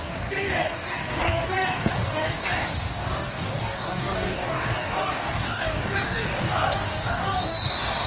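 Basketball dribbled on a hardwood gym floor, over a steady babble of many players' and spectators' voices in a large hall.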